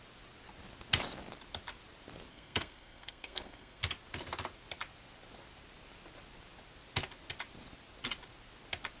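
Typing on a computer keyboard: irregular keystrokes in short runs with pauses between, a few key presses louder than the rest.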